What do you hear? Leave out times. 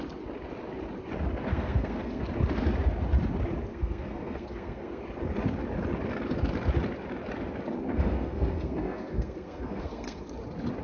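Wind buffeting the microphone and the hiss of bicycle tyres rolling on wet asphalt while riding.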